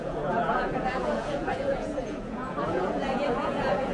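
Several people talking at once, with overlapping voices and no single clear speaker.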